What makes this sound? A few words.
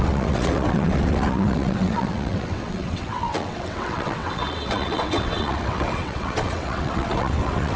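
mallet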